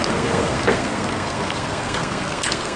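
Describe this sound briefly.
Hot oil sizzling steadily as filled dough pies deep-fry in a wide wok, with a few sharp clicks of metal tongs against the pan.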